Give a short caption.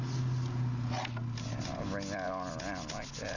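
Cloth rag wiping wood stain onto a pine board in quick, repeated rubbing strokes.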